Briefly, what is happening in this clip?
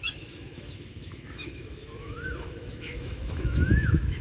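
Birds calling: a whistled note that rises and falls, repeated a few times, with short higher chirps between.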